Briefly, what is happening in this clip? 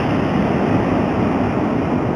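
E2 series Shinkansen passing at speed without stopping.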